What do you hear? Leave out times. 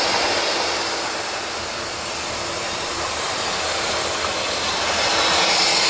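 00 gauge model trains running on the track: a steady whirr of small electric motors and wheels on the rails. It swells each time a train passes close by and fades again, several times over.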